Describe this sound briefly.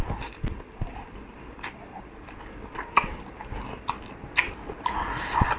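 Close-up chewing and biting into a sauce-coated fried chicken drumstick: irregular wet mouth clicks and smacks with some crunch of the fried skin.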